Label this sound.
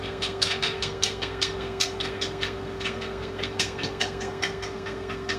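bidet fittings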